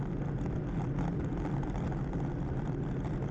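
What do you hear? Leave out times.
Steady wind rush on a bicycle-mounted camera's microphone while riding at about 35 km/h, mostly a low rumble that never lets up.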